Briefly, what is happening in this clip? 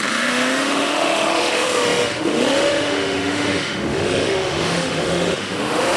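Off-road race buggy's engine running hard through a muddy dirt course, its pitch repeatedly rising and falling as it accelerates and lets off.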